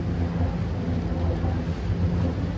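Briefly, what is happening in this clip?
Motorboat engine running steadily under way, a low drone, over the rushing churn of the propeller wash.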